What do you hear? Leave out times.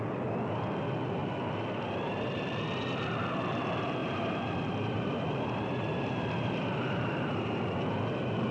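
A large explosion: a sudden blast.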